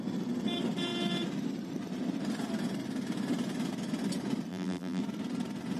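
Traffic and road noise heard from inside a moving car, with a vehicle horn beeping twice, briefly, about half a second in.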